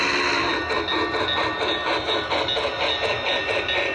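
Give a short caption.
HO-scale model train running along the track, its wheels making a rapid, even clicking over the rail joints with a steady motor hum.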